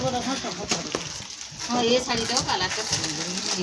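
A bird cooing softly under quiet background voices.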